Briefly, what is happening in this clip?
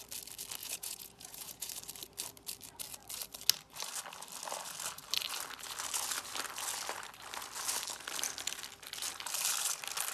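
Shiny foil and paper crinkling under the fingers, with small clicks from dice and plastic pieces.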